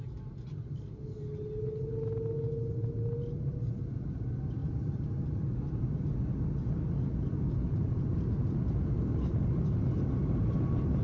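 Airbus A330-200's Rolls-Royce Trent 700 engines spooling up to takeoff power, heard inside the cabin: a low rumble that grows steadily louder, with a short whine about one and a half seconds in.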